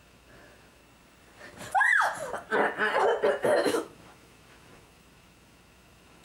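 A short high squeal that rises and falls in pitch, followed straight away by a burst of laughter in about six quick pulses, lasting about two seconds. A single faint click comes near the end.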